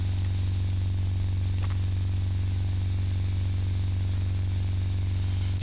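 Steady low electrical hum with a constant hiss from the sound system, with one faint click about two seconds in.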